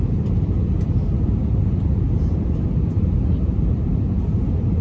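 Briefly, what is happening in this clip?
Airbus A320-216 cabin noise heard from a window seat over the wing: the steady, low rumble of its CFM56 engines and the airflow during the descent to landing.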